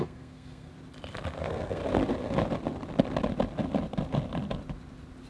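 Strong bread flour poured into a glass mixing bowl: a soft rush of falling flour with many small crackling ticks, starting about a second in and stopping about four and a half seconds in.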